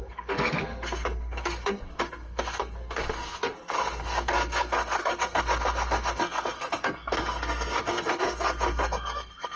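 Wooden spoon scraping and knocking against a metal baking tray while stirring steamed rice in bacon grease: a quick, continuous run of scrapes broken by sharp taps.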